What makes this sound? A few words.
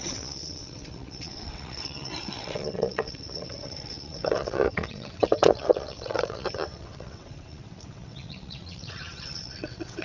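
handling noise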